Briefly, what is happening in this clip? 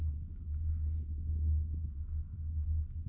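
Steady low rumble of a six-seat Doppelmayr chairlift ride.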